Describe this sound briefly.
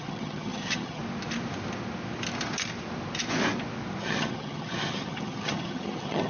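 Light metal clicks and rattles from a steel ratchet tie-down buckle being handled as the webbing is pulled off its spool.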